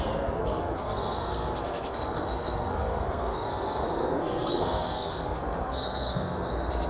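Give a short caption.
Several small garden songbirds singing and calling, many short chirps and whistled phrases overlapping, over a steady background rush.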